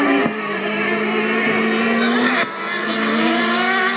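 Autocross race cars running on a dirt track, their engines revving high; the engine pitch climbs and then falls back sharply about half a second in and again about two and a half seconds in.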